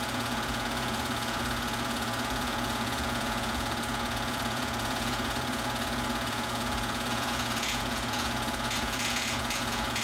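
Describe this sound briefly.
Super 8 film projector running steadily: a constant mechanical motor hum and whirr.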